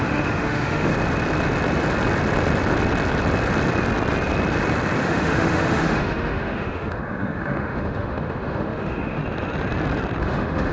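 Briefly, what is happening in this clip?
Onboard sound of a radio-controlled Sig Senior model airplane: its motor and propeller running under rushing wind.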